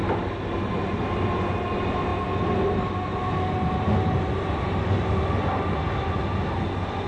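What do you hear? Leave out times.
British Rail Class 313 electric multiple unit accelerating.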